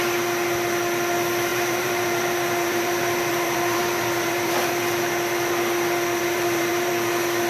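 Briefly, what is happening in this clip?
Shop vacuum running steadily with a high motor whine as its hose sucks dirt from a garden tractor's frame.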